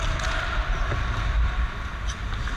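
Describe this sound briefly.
Ice hockey skates carving and scraping the rink ice, with sharp clacks of sticks on the puck and ice, heard close up from a player's body-worn camera.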